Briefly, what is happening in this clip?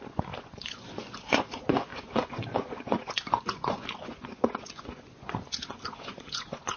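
Close-miked mouth sounds of a person biting and chewing food, a dense run of sharp wet clicks and smacks.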